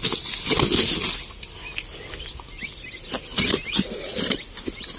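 A landed snakehead thrashing on grass as it is handled: irregular sharp slaps and thumps with rustling of the grass, loudest about a second in and again near four seconds.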